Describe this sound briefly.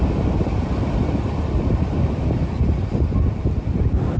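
Wind buffeting the microphone over a steady wash of ocean surf.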